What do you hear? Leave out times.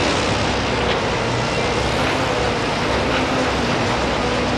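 Diesel engines of heavy three-axle tipper trucks and construction machinery running steadily.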